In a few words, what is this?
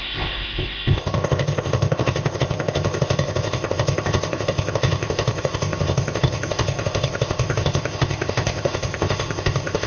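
steam engine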